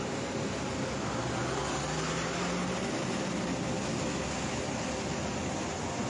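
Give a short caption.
Muddy floodwater rushing across a road, a steady wash of noise.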